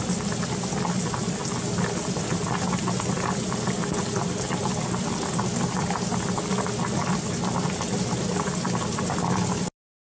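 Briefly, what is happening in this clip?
Sausage rounds frying in oil in a pan, a faint sizzle with many small crackles and pops over a steady low hum.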